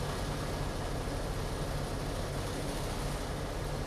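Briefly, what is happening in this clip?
Inside a city bus: the engine running with steady road and cabin noise.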